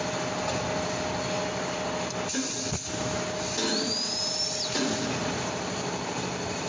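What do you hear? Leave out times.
Air-powered tyre-doubling machine working through its cycles over steady machine noise.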